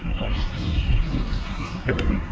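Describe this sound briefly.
Birds chirping and calling in short scattered notes over a steady low background rumble.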